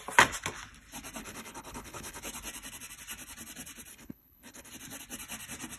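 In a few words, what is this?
crayon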